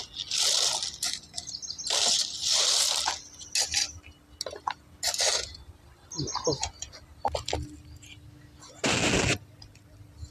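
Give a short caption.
Short-handled hoe scraping and digging into dry soil and tipping it into a terracotta pan.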